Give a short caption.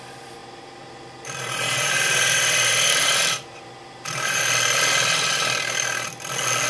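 Wood lathe running with a steady hum while a scraper cuts across the face of a spinning cross-grain wooden disc.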